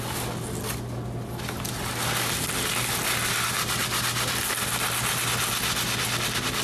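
Paper towel rubbed briskly over hands, a fast run of dry, scratchy wiping strokes starting about one and a half seconds in.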